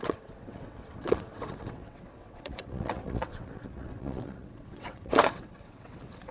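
Fat-tire e-bike ridden over a rough, sandy trail, knocking and rattling irregularly as it jolts over bumps, over a steady low rumble. The loudest knock comes about five seconds in.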